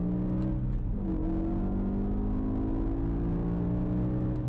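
BMW M5 E60's 5.0-litre V10 heard from inside the cabin, accelerating hard: its pitch climbs, drops sharply about a second in as it shifts up, climbs steadily again and falls away near the end.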